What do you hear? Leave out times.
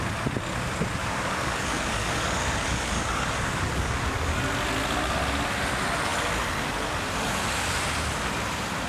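Alstom Citadis trams' electric traction drives whining over the rumble of steel wheels on rail.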